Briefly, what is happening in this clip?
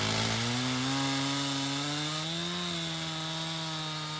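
Two-stroke chainsaw cutting a fallen dead limb, its engine pitch sagging and wavering under load.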